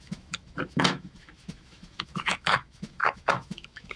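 Craft knife slicing through a leather wallet's stitched seam, then the glued leather layers being pulled apart: a run of short, irregular scratchy rasps, the loudest about a second in.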